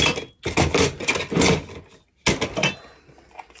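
Steel hand tools and kit being handled and set down, clattering and rattling in four short bursts with short pauses between.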